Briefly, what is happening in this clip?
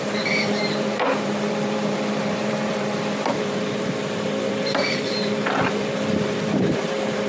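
A steady low hum with about a dozen scattered sharp knocks and clicks.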